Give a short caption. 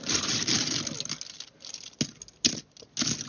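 Loose plastic Lego minifigures and parts clattering and rustling as a hand digs through a full drawer of them.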